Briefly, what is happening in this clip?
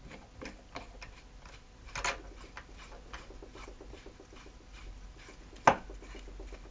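Small clicks, taps and rubbing of plastic and aluminium rod-holder parts being handled and fitted together: a Scotty rod holder base going onto an NRS Clampit mount.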